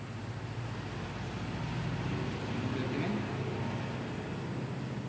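Low, steady engine hum that grows louder toward the middle and eases off again, as of a motor vehicle passing.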